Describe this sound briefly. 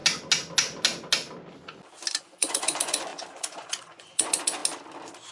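Socket ratchet clicking in quick runs of strokes, several runs with short pauses between, as the overdrive section's bolts are turned down tight.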